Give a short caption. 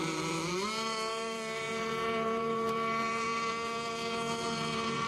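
Radio-controlled racing boats' small engines running at high revs with a steady whine.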